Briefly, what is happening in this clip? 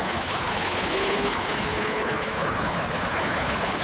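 Road traffic: cars and SUVs driving over the railroad crossing one after another, a steady rush of tyres and engines.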